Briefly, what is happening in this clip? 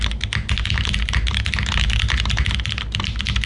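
DN 997.3 custom mechanical keyboard with lubed Ergo Clear tactile switches, a 2 mm polycarbonate plate and GMK keycaps being typed on quickly: a steady stream of key clacks.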